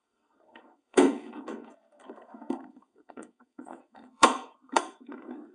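Plastic shop-vac hose knocking and rustling as it is handled, then two sharp plastic clicks, half a second apart, near the end as the locking hose connector snaps into the inlet of a Ridgid HD1640 wet/dry vac.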